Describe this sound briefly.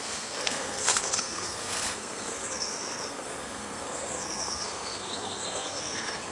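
Buckfast honeybees buzzing steadily around the hive entrances as they fly in and out. Birds chirp repeatedly in the background.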